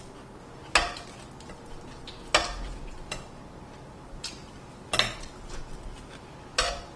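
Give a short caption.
Metal tongs clacking and tapping on the cooking surface of an electric griddle as shrimp are set down one at a time.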